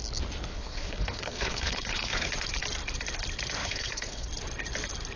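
Rapid, irregular clicks and rattles from fishing gear being handled, densest about one and a half seconds in, over a steady low rumble.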